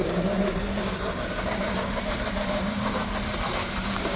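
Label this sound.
model locomotive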